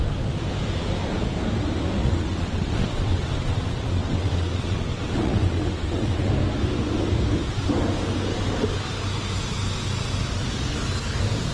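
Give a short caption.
High-pressure soap spray from a car-wash wand hissing steadily as it strikes the car's body panels.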